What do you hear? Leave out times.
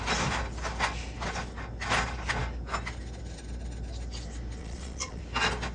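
Wooden spoon stirring and scraping thick genfo (Ethiopian flour porridge) in a nonstick saucepan.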